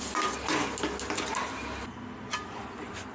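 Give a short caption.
Steel spatula scraping and knocking against a metal kadai while stirring thick, near-set gram flour batter.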